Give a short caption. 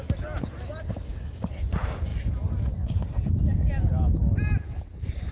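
Youth soccer game: young players' and sideline voices shouting and calling out across the field, with sharp knocks of the ball being kicked.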